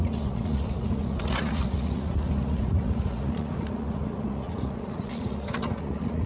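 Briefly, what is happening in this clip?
Steady wind rumbling on the microphone, with scattered clicks and rattles from a polywire electric-fence reel being wound and the wire pulled tight.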